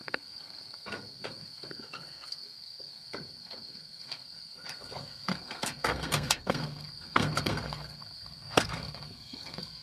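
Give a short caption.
Crickets chirring in a steady high trill.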